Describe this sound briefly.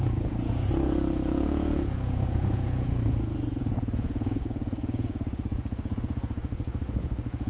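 Dirt bike engine heard from the rider's own machine, its pitch rising and falling as the throttle is worked.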